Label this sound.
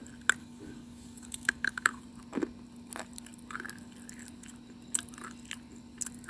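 chewing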